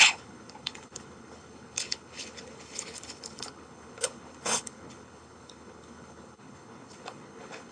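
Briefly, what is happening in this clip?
Chopsticks and a metal spoon clicking and clattering against a metal bento box and a metal baking tray while food is packed.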